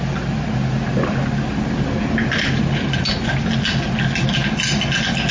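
Straw stirring a matcha drink in a glass, making light irregular clinks and taps against the glass from about halfway through, over a steady low hum.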